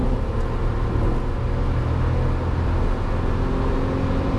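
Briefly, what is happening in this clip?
Hyundai i10's 1.0-litre three-cylinder petrol engine pulling hard under full acceleration, heard from inside the cabin, its pitch climbing slowly over a heavy rumble of road and wind noise.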